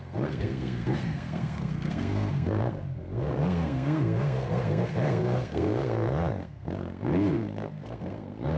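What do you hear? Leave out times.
Enduro dirt bike engines revving and accelerating across several shots.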